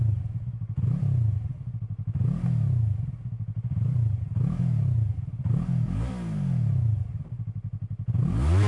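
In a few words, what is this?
motorcycle exhaust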